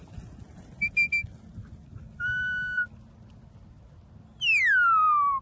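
Handler's whistle commands to a working sheepdog: three short high pips about half a second in, then a steady held note, then a long note sliding down in pitch near the end.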